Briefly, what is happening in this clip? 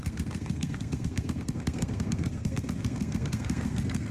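Fireworks cakes firing.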